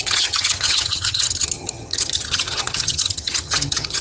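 Foil wrapper of a Pokémon trading card booster pack crinkling and crackling in irregular bursts as both hands twist and pull at its crimped top to tear it open; the pack resists and does not tear.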